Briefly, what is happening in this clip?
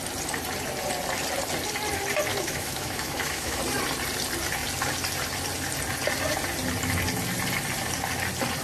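Mince-stuffed tinda (apple gourds) frying in ghee in a wok, a steady sizzle.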